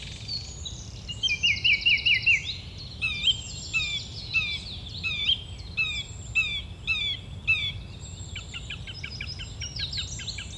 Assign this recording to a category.
Soundscapes > Nature